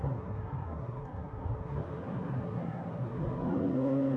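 Porsche 993's 3.8-litre Super Cup flat-six heard from inside the cabin, pulling under throttle. After a rougher first two seconds the engine note firms up and rises slowly in pitch and loudness as the car accelerates.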